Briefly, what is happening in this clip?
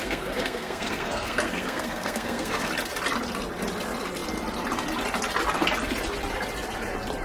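A thin stream of spring water running from a metal spout into a water-filled stone basin, a steady splashing trickle.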